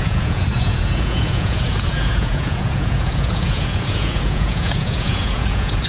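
Outdoor forest ambience: a steady low rumble with a few faint, short high chirps, and some light clicks and rustles in the second half.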